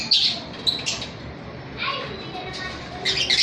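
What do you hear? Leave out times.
Pet lovebirds and budgerigars in an aviary chirping and chattering in several short bursts of high calls.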